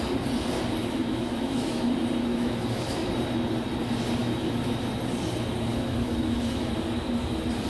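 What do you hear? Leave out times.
Steady din of machinery running in a machine shop: a continuous low hum and drone with a thin, constant high whine above it.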